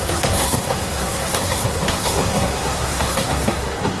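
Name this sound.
train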